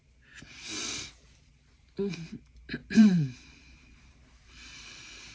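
A woman murmuring to herself while searching: two short hums, then a louder hum that falls in pitch about halfway through. Soft rustling of fabric scraps being handled comes before and after.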